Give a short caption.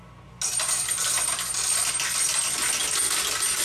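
Electric coin counting machine running coins through to count them, a dense rapid rattle of metal coins with a thin steady high whine.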